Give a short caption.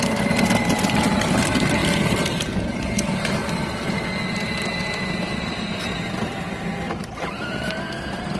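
Children's electric ride-on toy Cadillac driving.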